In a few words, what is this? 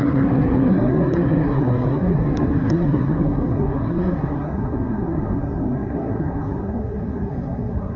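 jet engine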